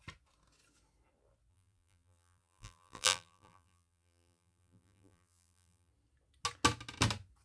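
Handling noise of a hard lacquered book cover and a block of paper being moved on a table: a faint click, a brief rustle about two and a half seconds in, then a louder cluster of knocks and rustles near the end.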